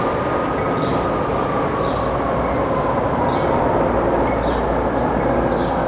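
Aircraft passing overhead: a steady rumble with a faint whine that slowly falls and then rises in pitch. Short high chirps repeat about once a second over it.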